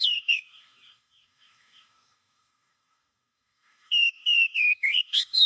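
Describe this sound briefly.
Oriental magpie-robin singing.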